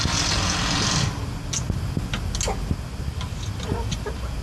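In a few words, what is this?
chicken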